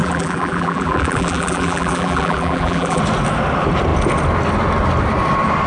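Steady open-water background noise on a small boat, with a faint steady whine and scattered light clicks.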